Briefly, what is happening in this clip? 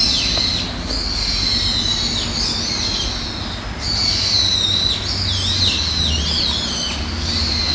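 Small birds twittering and chirping in the trees, a dense chatter of short high calls broken by brief pauses, over a low steady rumble.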